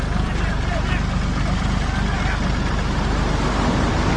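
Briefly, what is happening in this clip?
A tractor engine running steadily, with surf washing on the beach and men's voices calling now and then.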